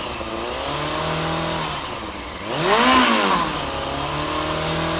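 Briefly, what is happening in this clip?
Yamaha R1's inline-four engine revving repeatedly through a Yoshimura RS-3 exhaust whose outlet is covered by a taped-on balloon, its pitch rising and falling with each blip of the throttle.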